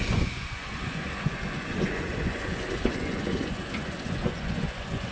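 Coral trout fillets sizzling in hot coconut oil in a frying pan, a steady hiss over a low rumble.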